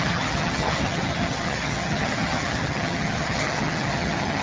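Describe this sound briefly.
Surf: small waves breaking and washing up over a sandy beach in a steady rushing noise, with wind buffeting the microphone.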